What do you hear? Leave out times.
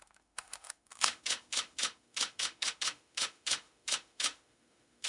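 Typewriter keys clacking in irregular bursts.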